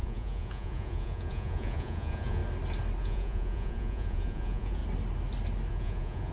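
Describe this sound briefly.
Inside a Scania N230UD double-decker bus on the upper deck: the diesel engine and drivetrain running under way with a heavy low rumble and scattered clicks and rattles of fittings.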